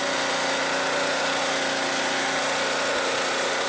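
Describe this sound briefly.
Proforce 3125 portable generator's small engine running steadily at its governed speed, the generator putting out 60 Hz.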